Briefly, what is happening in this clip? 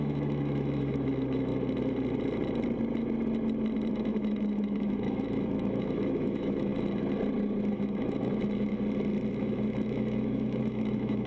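Honda dirt bike engine running steadily at road speed.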